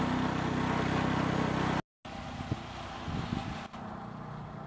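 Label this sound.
tractor engine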